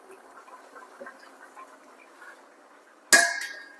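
Kidney beans sliding softly from a metal mesh strainer into the stew, then a single sharp metallic clink a little over three seconds in, ringing briefly as the strainer knocks against the pot.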